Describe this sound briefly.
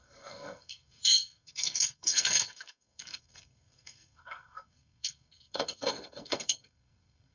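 Small metal parts and hand tools clinking and rattling as they are handled on a concrete floor.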